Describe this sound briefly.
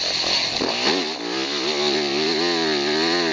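Motocross dirt bike engine revving hard on an off-road track, its pitch rising and falling with the throttle.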